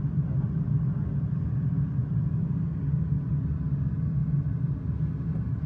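Steady low rumble of an Airbus A320 flight simulator's simulated engine and ground-roll sound as the aircraft taxis onto the runway.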